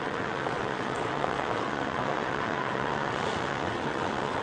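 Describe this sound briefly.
Heavy diesel work truck approaching slowly over a gravel road, its running growing gradually louder.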